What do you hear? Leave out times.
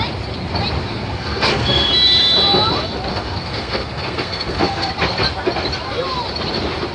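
A passenger train car running along the line: a steady rumble of wheels on the rails with scattered clicks.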